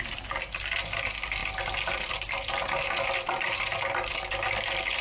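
Battered cod pakoras deep-frying in hot oil in a pan: a steady, dense crackle and sizzle that cuts off suddenly at the end.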